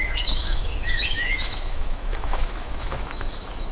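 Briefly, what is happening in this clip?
Songbirds singing in short, repeated chirping phrases over a low rumble of wind on the microphone.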